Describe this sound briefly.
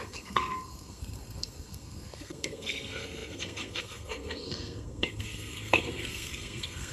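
Pumpkin pancakes frying faintly in a wide pan, with a metal spatula now and then tapping and scraping against the pan and the plate.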